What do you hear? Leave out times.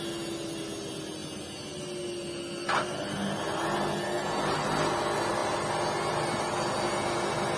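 LG front-loading washing machine mid-wash.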